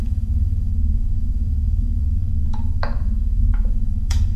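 A loud, steady low rumbling drone, with a few short clicks in the second half and a sharper tick near the end.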